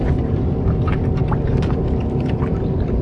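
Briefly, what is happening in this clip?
Steady low rumble with a faint hum on a small boat on the water, with scattered sharp clicks and light water splashes against the boat.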